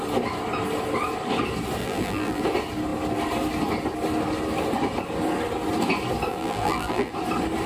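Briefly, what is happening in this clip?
JR 115 series electric multiple unit running, heard from inside the carriage: a steady rumble with faint humming tones and many short knocks and clicks from the wheels on the track.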